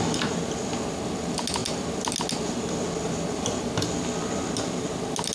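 Computer keyboard and mouse clicks, coming in short groups of a few quick clicks several times, with single clicks in between, over a faint steady hiss.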